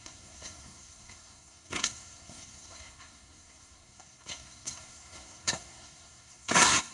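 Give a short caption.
Spam slices frying in shallow oil in a nonstick skillet: a faint steady sizzle broken by irregular sharp pops and crackles of spattering oil.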